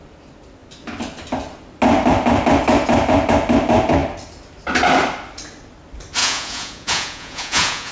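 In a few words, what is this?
hand mixer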